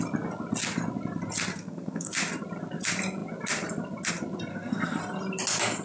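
Chopped coriander leaves scattered by hand over rice in a biryani pot: faint, short clicks about once a second over a low steady hum.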